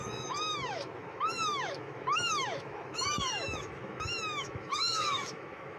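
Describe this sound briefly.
Very young kittens mewing.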